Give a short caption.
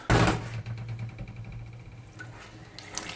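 A kitchen tap runs water into a ceramic mug over a stainless steel sink.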